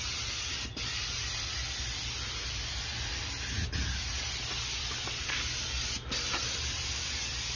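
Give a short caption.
Graco 395 Ultra airless paint sprayer's gun spraying paint through a 310 FFLP tip.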